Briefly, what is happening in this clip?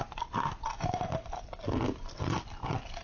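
Ice being bitten and chewed up close: hard and crushed ice cracking and crunching between the teeth in a rapid, irregular run of sharp crunches, with louder clusters of bites now and then.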